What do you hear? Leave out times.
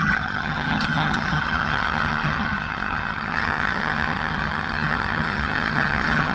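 Choppy seawater sloshing and splashing around a wading angler, with irregular low thumps of water buffeting the body-mounted camera.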